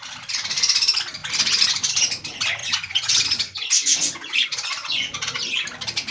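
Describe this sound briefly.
A colony of budgerigars chattering and chirping, many birds calling at once in a continuous, busy stream.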